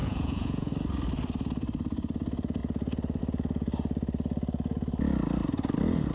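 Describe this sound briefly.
Kawasaki KX450F motocross bike's 450 cc single-cylinder four-stroke engine being ridden, its note rising and falling with the throttle.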